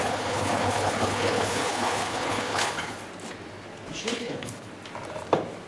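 Single-disc floor machine buffing oil into oak parquet with a rag under its pad, running with a steady hum. It winds down about three seconds in, and a single sharp knock follows near the end.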